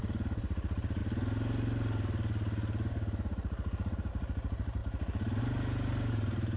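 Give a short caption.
Suzuki DR650's single-cylinder four-stroke engine running as it is ridden, its pitch rising and falling over and over with the throttle.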